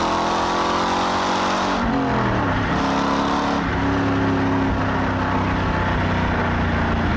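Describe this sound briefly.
2002 Corvette C5 Z06's 5.7-litre LS6 V8 driven hard.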